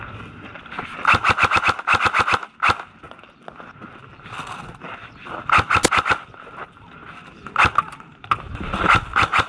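Airsoft electric guns firing in quick bursts of sharp clacks, three bursts with single shots between them.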